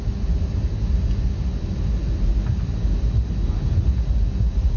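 Loud, steady low rumble of an airliner cabin: engine and airflow noise heard from inside the plane, with a faint steady hum above it.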